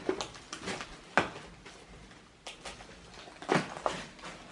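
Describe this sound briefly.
Rubble and debris (broken plaster, cardboard, plastic litter) crunching and clattering as it is disturbed, in irregular bursts of knocks and scrapes.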